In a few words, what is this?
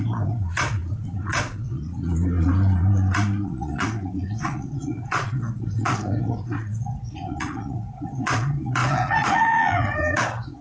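knife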